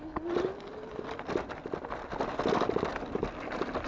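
E-bike motor whine rising in pitch over the first two seconds as the bike picks up speed, with knocks and rattles from the bike riding over rough sandy trail.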